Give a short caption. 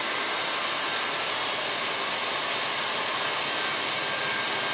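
Table saw running steadily, its blade cutting an oak tenon as the workpiece is fed past in a tenoning jig.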